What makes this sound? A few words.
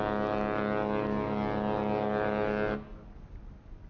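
ship horn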